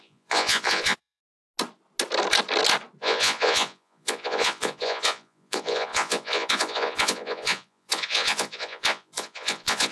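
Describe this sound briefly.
Small magnetic balls clicking and snapping together, in irregular sharp clicks and short runs of rapid clatter as clusters of balls meet and roll against each other.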